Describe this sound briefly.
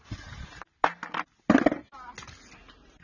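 Skateboard being handled: scraping and a couple of sharp knocks from its wheels and trucks, in short cut-together bits with snatches of a voice.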